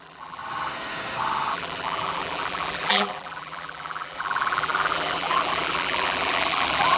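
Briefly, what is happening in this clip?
Emergency vehicle sirens wailing and yelping, several at once, with fireworks going off in many sharp bangs through the first two-thirds. After the bangs stop, the sirens carry on under a steadily louder rushing noise.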